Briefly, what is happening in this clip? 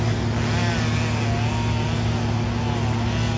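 A steady engine drone runs throughout.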